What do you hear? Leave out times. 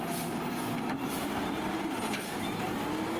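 McNeilus ZR automated side-loader garbage truck with its diesel engine revved hard, just short of the rev cut-out, its pitch rising and falling as the hydraulic arm grabs and dumps carts.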